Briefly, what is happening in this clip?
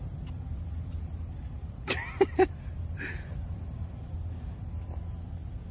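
Steady high-pitched insect chorus over a low rumble.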